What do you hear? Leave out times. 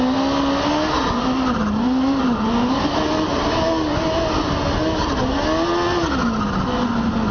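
The turbocharged Apex engine of a Polaris RZR 900 side-by-side, driven hard.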